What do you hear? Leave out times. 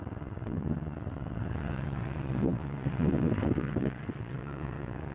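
A small motorcycle's engine running while the bike is ridden, mixed with road and wind noise.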